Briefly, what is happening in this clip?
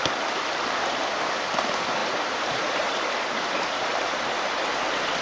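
Steady rush of flowing water.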